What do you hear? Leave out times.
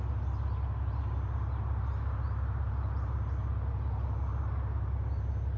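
Diesel railcar engine idling steadily with a deep, even hum while it stands at the platform, with faint short high chirps over it.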